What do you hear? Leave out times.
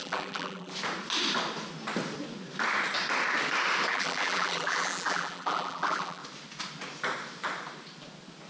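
Table tennis rally.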